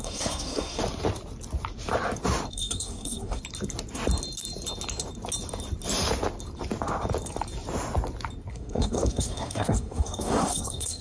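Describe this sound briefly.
Dog chewing and tearing at a fabric stuffed toy, with the metal tags on her collar jingling in irregular clinks as she gnaws and shakes it.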